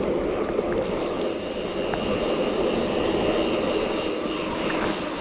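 Steady rushing noise of riding a loaded bicycle along a potholed road: wind on the microphone and tyre noise, with a few light clicks of the bike rattling.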